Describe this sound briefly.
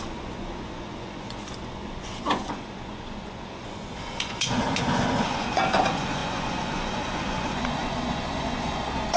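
Tap water running over hands at a steel kitchen sink.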